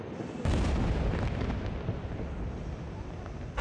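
Aerial firework shells bursting: a loud boom about half a second in and another about three and a half seconds in, each trailing off in a long rumbling echo.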